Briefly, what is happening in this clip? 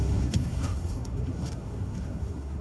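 Keys jangling with scattered clicks and knocks of handling inside a parked car's cabin, over a low steady rumble.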